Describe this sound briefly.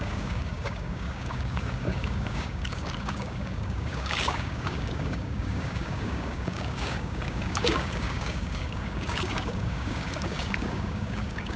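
Small waves lapping steadily at a lakeshore, with a handful of brief louder splashes.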